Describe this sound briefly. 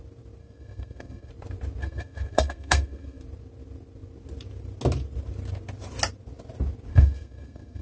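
Plastic laptop case being handled on a desk: scattered clicks and knocks as the bottom cover's edges are pressed and the laptop is turned over and opened.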